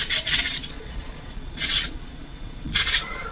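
Kitchen knife slicing through an onion held in the hand: a few faint, crisp cuts, spaced out, against quiet room tone.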